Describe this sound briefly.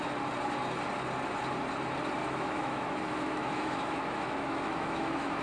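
Ford 3600 tractor engine running steadily as the tractor drives along, heard from the driver's seat.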